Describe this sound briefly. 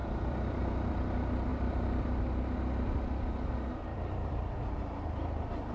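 Honda Monkey 125's single-cylinder four-stroke engine running steadily under way.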